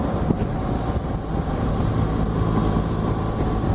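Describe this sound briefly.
BMW R1200GS boxer-twin engine running at road speed, its note shifting slightly with the throttle, with wind rushing over the microphone.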